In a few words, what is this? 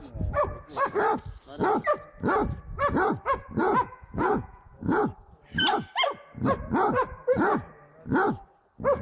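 dog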